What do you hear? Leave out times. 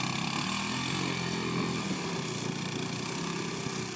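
Kawasaki Bayou 250 ATV's single-cylinder four-stroke engine revving up and down as it is ridden.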